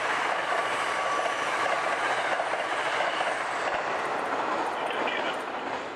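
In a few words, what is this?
passenger train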